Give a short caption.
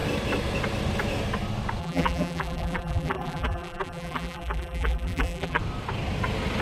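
The 10.7-litre six-cylinder diesel of a Mercedes-Benz Antos 1833 truck running at low speed, heard from inside the cab as the truck creeps along.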